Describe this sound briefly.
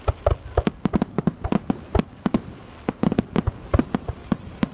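Fireworks display.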